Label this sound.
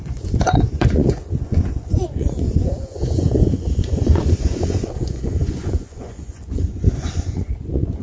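digging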